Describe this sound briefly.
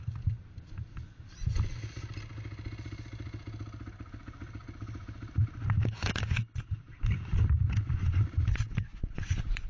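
Sport quad's engine running as it rides over a sandy dirt track.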